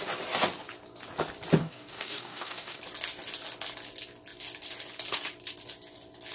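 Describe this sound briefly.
Plastic wrapper of a snack cake crinkling in irregular crackles as it is handled and pulled at to tear it open.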